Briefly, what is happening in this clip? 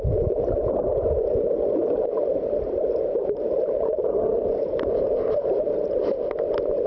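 Muffled underwater ambience picked up by a camera underwater: a steady rushing noise.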